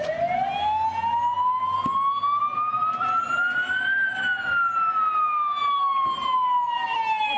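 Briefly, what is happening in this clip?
Emergency vehicle siren wailing slowly, its pitch sliding down to a sharp low turn.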